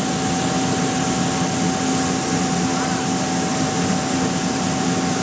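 Steel ball skew rolling mill production line running: a steady machine drone with a constant thin whine over a low hum.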